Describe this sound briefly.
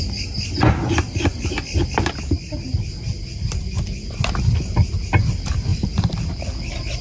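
Night insects trilling steadily, with scattered knocks of knives on wooden chopping boards as chicken and ginger are cut.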